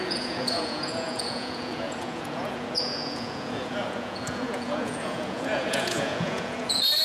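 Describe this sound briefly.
Basketball play on a hardwood gym floor: a ball bouncing and sneakers squeaking, echoing in a large hall, with players' voices shouting.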